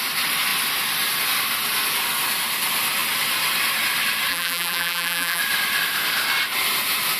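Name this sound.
band saw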